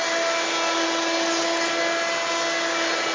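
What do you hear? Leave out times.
Hoover Quik Broom S2141 stick vacuum running, a loud, steady whine at one unchanging pitch over a rush of air. It is pushed across hardwood and tile floors, with a few faint clicks along the way.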